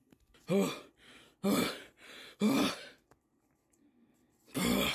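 A man's voice making short non-speech vocal sounds, like grunts or gasps: three about a second apart, then a longer one near the end.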